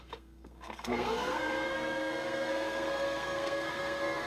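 A few knocks and clicks at the mixer, then about a second in a Bosch Universal Plus stand mixer's motor starts up. Its whine rises quickly to a steady pitch as the dough hook kneads the bread dough.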